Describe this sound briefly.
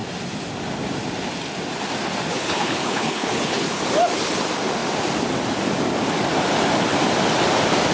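Ocean surf breaking and washing over black lava rocks.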